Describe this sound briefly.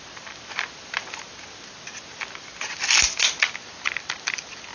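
Plastic blister packaging of a sticky spider toy being handled and opened: scattered light clicks and crinkling.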